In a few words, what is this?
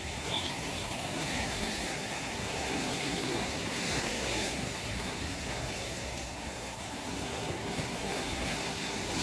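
surf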